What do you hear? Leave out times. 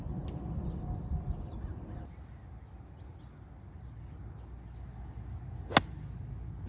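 Two sharp golf club strikes on the ball over a low rumble of wind on the microphone.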